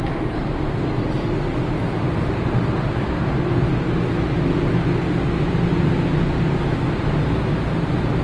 Walking in the underpass, Traffic Sound, Air conditioning noise
Central District, Taichung City, Taiwan